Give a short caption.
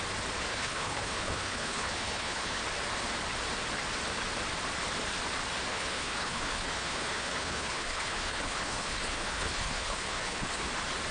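Steady heavy rain falling.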